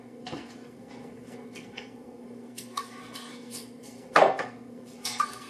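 Metal spoon clinking and scraping against a mixing bowl as sour cream is scooped out and knocked off into cream cheese. Irregular knocks, the loudest about four seconds in.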